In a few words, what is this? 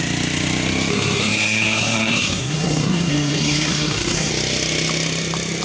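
engine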